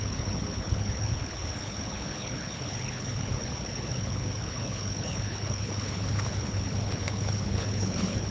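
Insects trilling in one steady high-pitched tone over a low background hum, with a few faint clicks in the second half.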